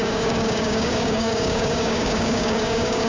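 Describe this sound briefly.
Brushless motors and propellers of a 250-size FPV racing quadcopter heard from its onboard camera: a loud, steady buzzing whine over a rush of prop wash, its pitch wobbling slightly as the throttle changes through turns.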